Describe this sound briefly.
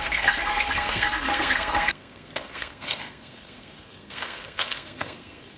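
Kkwabaegi twisted dough sticks deep-frying in hot oil in a cast-iron cauldron: a steady, dense sizzle and crackle.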